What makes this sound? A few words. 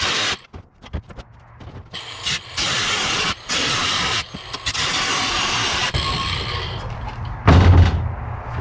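angle grinder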